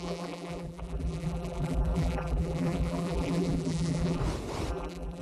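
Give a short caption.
Wind rumbling on the microphone while skiing downhill, with skis hissing and scraping over packed snow.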